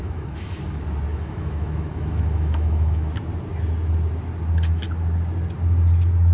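A loud low rumble that grows louder in the second half, with a few faint clicks from the metal tin of wet cat food being scooped by hand.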